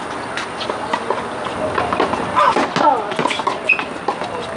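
Tennis balls struck by rackets and bouncing on a hard court, sharp pops coming irregularly and thickening after about two seconds, with a few brief sneaker squeaks on the court surface.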